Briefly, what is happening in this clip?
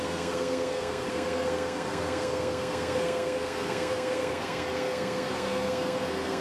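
Heavy-duty double side planer running steadily with no wood in it: a constant machine hum with one steady tone over broad noise.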